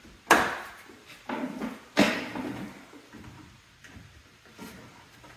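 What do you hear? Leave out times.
Plastic push-pin fasteners being pressed into a plastic fender flare, giving a series of sharp clicks and knocks.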